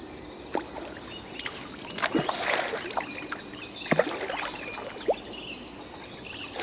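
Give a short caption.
Water splashing and trickling at irregular intervals, with small birds chirping throughout.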